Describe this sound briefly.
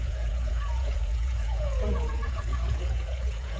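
Water trickling and running steadily, as from a small stream.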